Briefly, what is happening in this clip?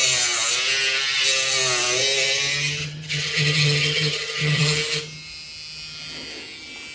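Battery-powered grinding pen's small cutting disc spinning and cutting into a plastic connector: a high whine with a gritty hiss, its pitch sagging and recovering as the disc bites.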